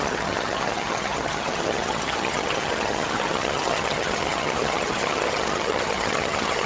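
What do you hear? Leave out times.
Small mountain stream running steadily over rocks and fallen logs, a close, even babble of water.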